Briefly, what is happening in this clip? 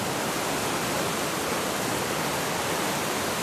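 Flood-swollen, muddy stream rushing: a steady, even wash of water noise.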